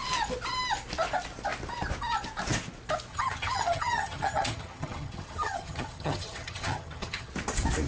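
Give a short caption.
Five-week-old puppies whimpering and yipping.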